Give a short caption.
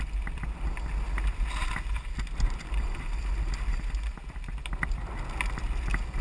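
Mountain bike descending rocky singletrack: a steady wind rumble on the camera's microphone with irregular knocks and rattles from the tyres and bike over stones.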